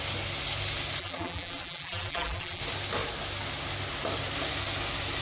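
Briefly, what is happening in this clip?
Chopped onions, tomatoes, potatoes and green chillies sizzling in oil in a kadai while a slotted spatula stirs them.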